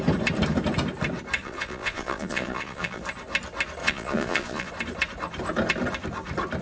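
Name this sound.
file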